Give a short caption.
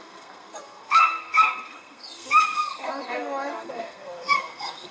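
A puppy barking.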